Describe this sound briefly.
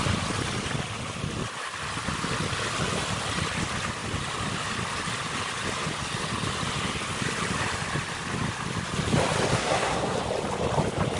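Small waves breaking and washing over shallow, muddy water, with wind buffeting the microphone.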